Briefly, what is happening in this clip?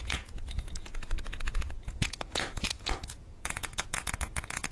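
Foil wrappers of Kinder Joy eggs crinkling and tearing as they are peeled off by hand, with scattered sharp clicks and taps.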